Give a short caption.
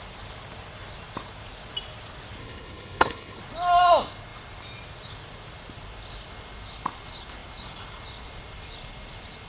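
Tennis ball pops off rackets and the court in a singles rally: a handful of sharp single pops.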